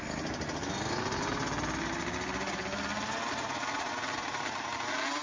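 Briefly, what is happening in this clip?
Suter MMX 500's 576 cc fuel-injected two-stroke V4, breathing through four Akrapovic titanium expansion chambers, blipped again and again from idle, its pitch sweeping up and falling back with several sharp cracks on the revs.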